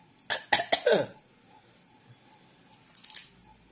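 A woman coughing three times in quick succession about half a second in, the last cough voiced and falling in pitch.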